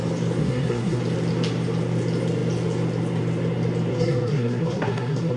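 Salmon fillets sizzling faintly in a nonstick frying pan over a steady low hum, with a couple of light utensil clicks against the pan.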